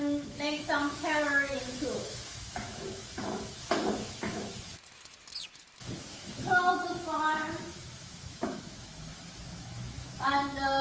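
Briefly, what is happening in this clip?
Tomato and scrambled egg frying in a pan, a steady sizzle.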